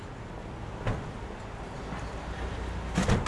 Lexington Ave Ambience.
Sounds of traffic, people walking, and workers unloading materials from a van.